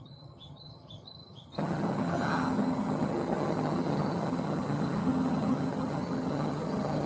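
A bird chirping repeatedly, about three short chirps a second, in otherwise quiet surroundings. Nearly two seconds in, this cuts abruptly to the steady hum of a car engine with road noise.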